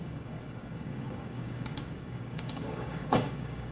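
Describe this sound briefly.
Computer mouse clicking.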